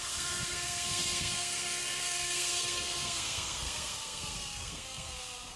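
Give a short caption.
SAB Goblin radio-controlled helicopter flying 3D aerobatics, its rotor and motor whine sweeping up and down in pitch through the manoeuvres.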